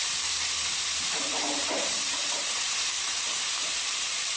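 Diced chicken breast frying in hot oil in a pan: a steady sizzle.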